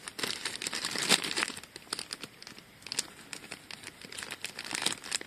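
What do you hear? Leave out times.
Scissors snipping through a foil blind bag, the foil crinkling as it is cut open. It comes as faint, scattered bursts of crinkles and small snips with short pauses between them.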